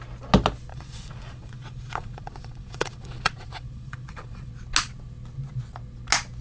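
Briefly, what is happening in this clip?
Handling noise from a Tecware Veil 87 mechanical keyboard being turned over and set down on a desk mat.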